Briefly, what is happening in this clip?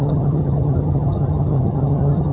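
Steady low road rumble inside the cabin of a moving car, with a few faint high ticks.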